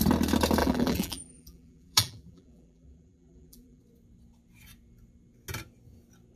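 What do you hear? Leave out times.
An AC resistance welder rolls a weld across stainless steel wire mesh through a copper roll-spot wheel on a pistol-grip hand piece.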